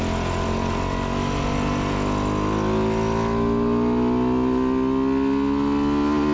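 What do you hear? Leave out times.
A tuned 125cc motorcycle engine with modified intake and exhaust and advanced ignition, heard from the rider's seat while riding.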